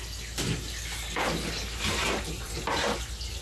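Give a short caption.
Kitchen clatter.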